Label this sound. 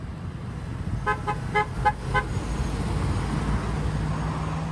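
school bus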